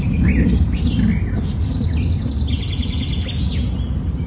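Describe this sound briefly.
Birds chirping in short, repeated calls over a steady low background rumble.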